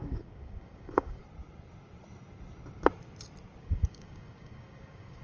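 Fingernails picking the papery skin off garlic cloves: a handful of sharp, scattered clicks and crackles.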